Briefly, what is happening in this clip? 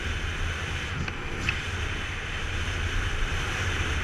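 Wind rushing over an action camera's microphone during a fast mountain-bike descent on a dry dirt trail, over a steady low rumble from the tyres and bike.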